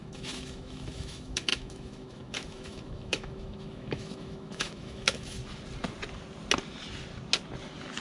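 Trekking pole tips clicking on rock, with footsteps on a rocky trail as a hiker climbs. The sharp clicks come irregularly, roughly one a second.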